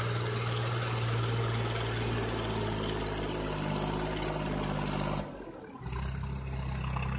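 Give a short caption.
Massey Ferguson 240 tractor's three-cylinder diesel engine running under heavy load while pulling a trolley piled with sugarcane, its note rising and falling.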